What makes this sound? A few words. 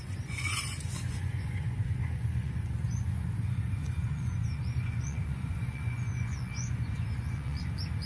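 scissors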